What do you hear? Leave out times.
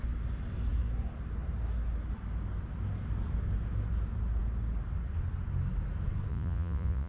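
Low, steady rumble of distant road traffic.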